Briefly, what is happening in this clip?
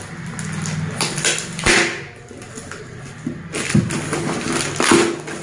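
Hands handling and tearing open a taped courier parcel's plastic wrapping: irregular crinkles, rips and rustles with short sharp crackles throughout.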